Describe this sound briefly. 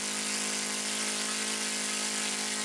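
A freshly rebuilt OS FS-91 Surpass four-stroke glow engine turning a 14x6 propeller catches and runs steadily.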